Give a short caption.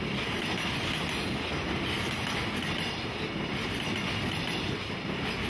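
Freight train's container flatcars rolling past at speed: a steady rumble of steel wheels on rail with frequent clacks as the wheelsets pass over the rail.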